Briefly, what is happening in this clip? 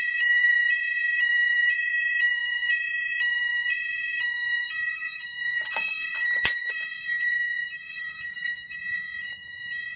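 Fire alarm sounder going off after a manual call point was activated.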